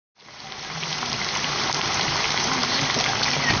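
Pieces of meat frying in hot oil in a metal pan: a steady sizzle with scattered crackling pops. It fades in about half a second in, after a moment of silence.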